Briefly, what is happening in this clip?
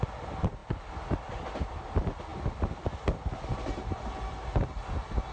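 Passenger train coaches running at speed, the wheels clattering over the track in a rapid, uneven series of sharp knocks over a steady low rumble.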